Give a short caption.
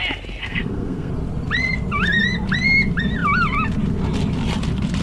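A run of about six short, high yelping calls over a low steady rumble.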